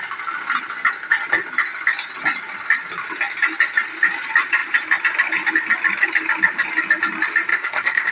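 Battery-powered TrackMaster toy train running on plastic track: a steady motor and gear whir with a rapid clatter of clicks that comes faster as it goes.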